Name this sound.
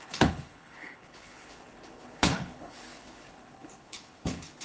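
blows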